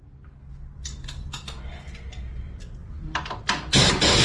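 Pneumatic impact wrench snugging a front suspension bolt: after a few light clicks, it fires a short burst and then a loud hammering burst of under a second, about three and a half seconds in.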